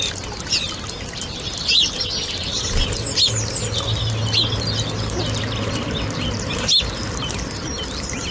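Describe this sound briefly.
Small birds chirping and whistling, with a few short, sharper calls standing out now and then, over a steady trickle of water spilling from a stone bird bath's upper basin into the lower one.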